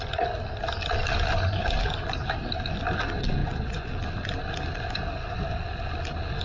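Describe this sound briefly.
Bicycle being ridden: a steady rolling hum with scattered mechanical clicks and rattles.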